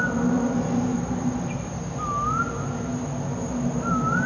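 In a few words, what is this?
butcherbird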